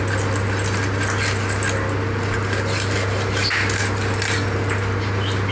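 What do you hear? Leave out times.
Hilsa fish being cut on a boti, the upright curved floor blade: soft scraping and slicing with small clicks.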